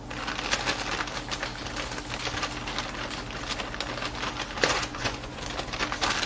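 Clear plastic bag crinkling and rustling as hands rummage inside it, a dense run of small crackles with a sharper crackle about five seconds in. A steady low hum runs underneath.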